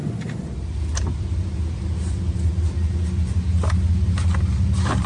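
A steady low mechanical hum, like an engine running, sets in about half a second in and grows slightly louder, with a few light metal clicks and knocks over it.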